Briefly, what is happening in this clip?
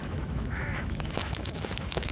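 Crows cawing a few times, with sharp crackles and snaps in between.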